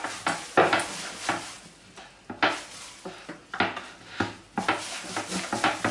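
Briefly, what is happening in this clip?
Gloved hand kneading a grated hard-boiled egg and cheese mass in a glass bowl: irregular squishing and plastic-glove crinkling, with the hand and mixture brushing the glass.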